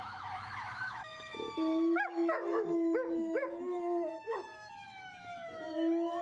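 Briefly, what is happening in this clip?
Siberian husky howling.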